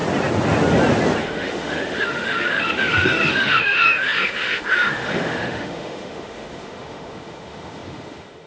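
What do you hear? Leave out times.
A flock of birds calling over and over in short, quick calls over the wash of surf.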